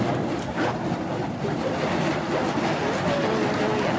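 Burning fire poi swung on chains, a steady rushing whoosh of the flames moving through the air, with faint voices in the background.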